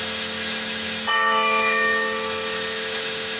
Begin avondklok210123 21h00
The beginning of the Corona curfew at 21h00, as recorded in the city of Groningen (Tuinbouwdwarsstraat/Klein Vaticaan) at the 21st of January 2021.
Het begin van de Corona-avondklok om 21:00, opgenomen in de stad Groningen (Tuinbouwdwarsstraat/Klein Vaticaan) op 21 januari 2021.
openen, veldopname, door, clock, bell, sluiten, curfew, deur, kerkklok, klein-vaticaan, corona-time, close, klok, time, avond, avondklok, coronatijd, groningen, field-recording, evening, open, church-bell, corona, tijd